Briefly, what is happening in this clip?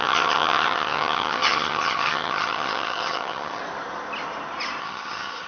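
A large flock of wild geese honking together: a dense chorus of overlapping calls with single honks standing out. It grows steadily fainter.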